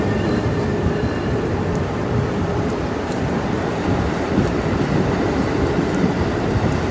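Amtrak Acela Express trainset rolling past along the platform: a steady rumble of wheels on rail as the coaches go by.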